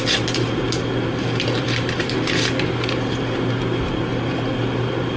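Crinkly rustling of a foil-lined tea-bag packet being torn open and handled, in a few sharp crackles over the first few seconds. A steady low hum runs underneath.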